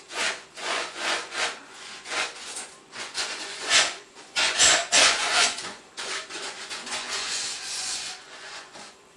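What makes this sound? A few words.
polystyrene foam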